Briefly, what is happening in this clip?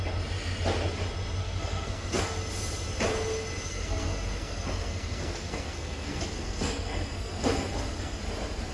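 EMD WDP4D diesel locomotive's 16-cylinder two-stroke engine running with a loud, low drone as the train pulls out.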